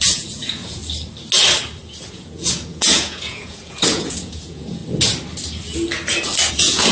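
Foam packing wrap being pulled and cut off a bicycle frame with scissors: irregular bursts of rustling and scraping, a second or so apart.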